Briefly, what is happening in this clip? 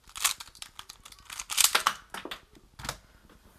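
Plastic twisty puzzle being turned quickly by hand: an uneven run of sharp plastic clicks and rattles.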